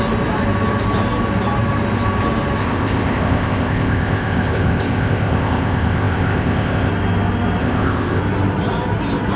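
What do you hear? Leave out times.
Case IH Steiger 550 Quadtrac tractor's diesel engine running steadily while the tractor travels on a gravel road, heard from inside the cab as a steady low drone.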